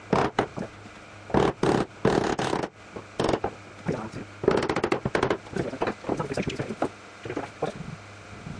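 Chisel prying and scraping a wooden workpiece loose from the CNC machine's wooden bed: a run of short, irregular scrapes and knocks over the first six seconds, then only a few faint ticks.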